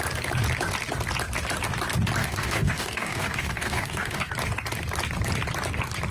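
Audience applauding with dense, steady clapping, and two low bumps near the middle.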